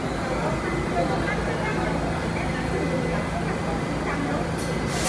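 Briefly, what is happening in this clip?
R68A subway train pulling into the station and braking to a stop.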